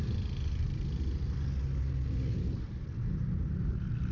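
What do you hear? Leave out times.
Steady low wind rumble on the microphone of a handlebar-mounted camera on a moving bicycle, with motorcycle and car traffic passing on the road.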